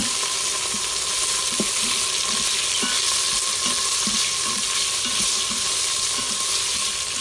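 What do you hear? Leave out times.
Garlic, bell pepper and spices sizzling in hot oil in a stainless steel pot, stirred with a wooden spatula that scrapes and clicks against the pot.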